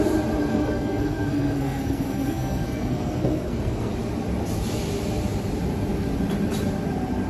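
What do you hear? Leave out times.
Sydney Trains Tangara electric train pulling into a platform and slowing to a stop: a rumble of wheels on rails.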